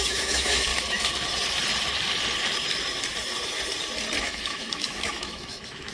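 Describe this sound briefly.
Motorless drift trike coasting downhill, its hard rear wheels hissing and rattling over wet asphalt, with wind gusting on the microphone.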